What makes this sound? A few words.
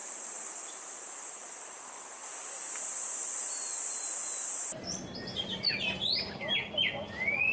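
nature ambience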